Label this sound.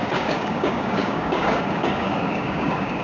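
diesel locomotive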